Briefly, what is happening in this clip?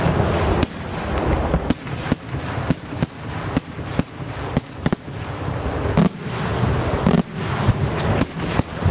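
Daytime fireworks barrage.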